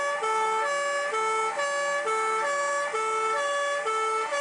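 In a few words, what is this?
siren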